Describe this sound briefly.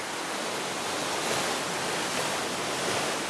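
Small sea waves lapping and washing in at the shore in slow swells that rise and fade.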